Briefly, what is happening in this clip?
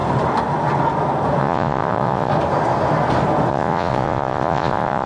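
Small kiddie track train running around its oval steel track: a steady rumble and whine from the wheels and drive, with scattered light clicks.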